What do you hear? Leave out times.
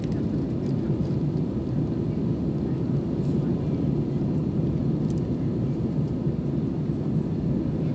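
Loud, steady cabin noise of a jet airliner climbing after takeoff: the engines and rushing air make an even, deep rumble inside the cabin.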